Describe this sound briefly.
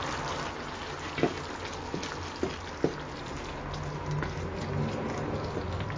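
Chicken livers in tomato sauce simmering and sizzling in a frying pan while a wooden spatula stirs them, with a few light clicks against the pan.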